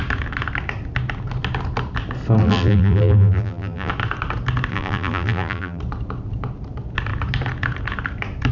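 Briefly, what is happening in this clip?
Typing on a computer keyboard.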